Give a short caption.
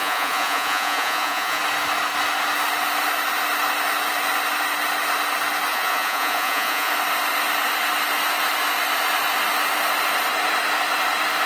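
Electric heat gun running steadily: a constant rush of blown air with a steady hum under it.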